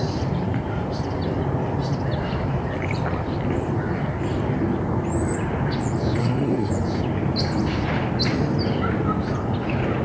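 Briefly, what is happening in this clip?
Small birds chirping, many short high calls scattered throughout, over a steady low background rumble.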